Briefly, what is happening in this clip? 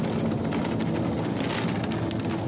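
Plastic shopping trolley being pushed over a tiled supermarket floor: a steady rolling rattle with scattered sharp clicks and knocks.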